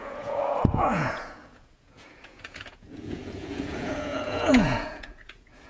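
A man's straining grunts and groans, each falling in pitch, three times as he heaves a heavy battery into place, with a sharp knock about half a second in.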